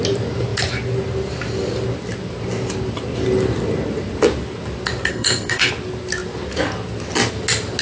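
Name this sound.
spoon and bowl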